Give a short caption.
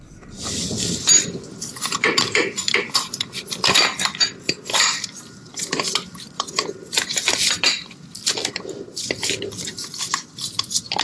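Metal tools and an oil filter being handled against a motorcycle engine's underside: scattered clinks and a dull thump early.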